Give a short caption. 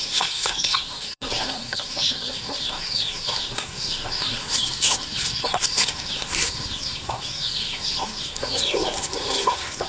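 Large kitchen knife chopping meat and bone on a wooden chopping board: a run of sharp, irregular chops. Hens cluck in the first part. A steady high-pitched chirping carries on behind.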